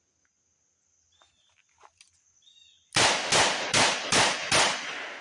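Ruger GP100 3-inch .357 Magnum revolver fired five times in quick succession, five loud sharp reports within about a second and a half, with the echo dying away after the last. Faint handling clicks of the draw come just before the first shot.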